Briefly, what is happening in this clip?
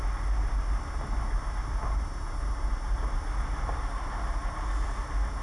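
Car driving slowly, heard from inside the cabin: a steady low rumble of engine and tyre noise.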